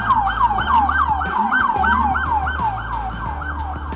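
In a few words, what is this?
siren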